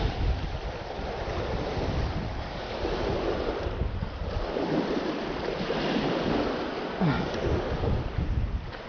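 Strong gusty wind buffeting the microphone, over waves washing against the shore.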